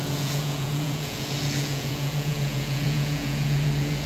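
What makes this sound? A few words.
lawn mower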